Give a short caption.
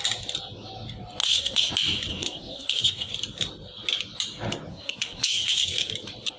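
Golden toy handcuffs being ratcheted and handled: scattered sharp clicks and clinks of the cuff ratchet and chain.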